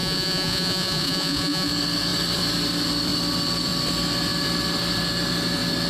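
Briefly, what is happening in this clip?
Steady mechanical hum of reef aquarium equipment such as pumps, with several constant tones.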